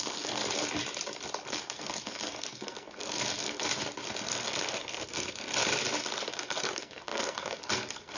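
Plastic cereal-box liner bag crinkling and rustling as it is pulled and worked at to get it open, with a sharp tearing snap near the end.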